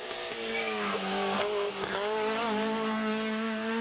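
Peugeot 205 Groupe F rally car's four-cylinder engine held at high revs at full attack on a stage. The pitch dips briefly about one and two seconds in, then pulls high again.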